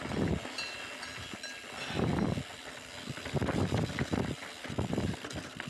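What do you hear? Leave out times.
Mountain bike clattering and rattling over a rocky gravel trail on a fast descent, with tyres crunching on loose stones and sharp knocks from rock hits. Uneven gusts of wind buffet the microphone.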